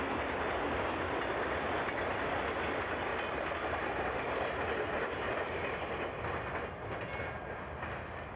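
CSX freight train rolling past, its cars' wheels running steadily over the rails, the sound slowly fading over the last few seconds as the train moves away.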